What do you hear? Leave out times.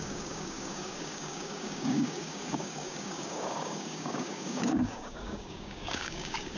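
Water gurgling and splashing as a hooked largemouth bass is brought in.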